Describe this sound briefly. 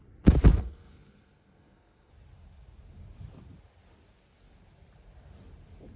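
Handling noise from the recording camera being moved.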